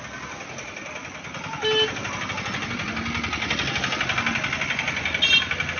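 Small engine of a passing auto-rickshaw running with a fast rattle that grows louder in the second half, with two short vehicle horn beeps, one about one and a half seconds in and one near the end.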